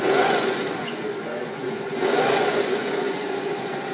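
Adler 1217 industrial sewing machine running steadily through a test seam after servicing, with its rapid stitching clatter over a steady motor hum. It picks up speed twice, just after the start and again about two seconds in.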